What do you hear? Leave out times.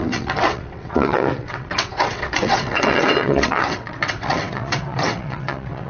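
Hand-lever shear cutting rubber strips: irregular sharp clacks and knocks as the blade comes down and the pieces are handled.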